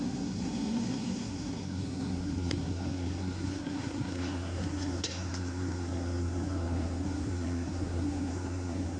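A light dump truck's diesel engine runs steadily at a low, even pitch while the bed is raised to tip out its load of earth. There is a brief knock about two and a half seconds in and an abrupt break a little past halfway.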